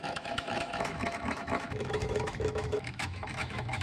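Steel scribe scratching against the steel rear wheel arch in quick short strokes, marking through a roll-bar mounting plate's bolt hole. A machine hums steadily in the background, stronger in the second half.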